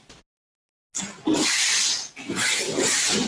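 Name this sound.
sword practice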